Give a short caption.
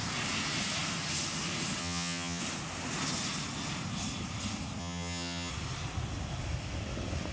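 A Boeing 737's twin jet engines at takeoff thrust: a loud, steady rush as the airliner rolls down the runway and climbs away.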